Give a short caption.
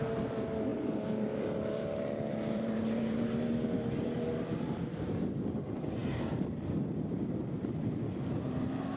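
Porsche 911 race car's flat-six engine running under power as it comes through the corner and pulls away. The note holds steady and gradually thins out.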